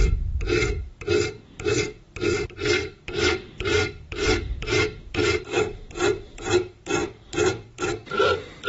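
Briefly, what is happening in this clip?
A brass lamp part being worked by hand with an abrasive tool.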